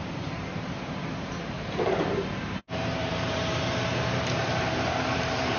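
Machine-shop motors running steadily. About halfway in, the sound breaks off abruptly and changes to a portable cylinder boring machine running on an engine block: a steady motor hum with a thin, even whine as it bores a cylinder.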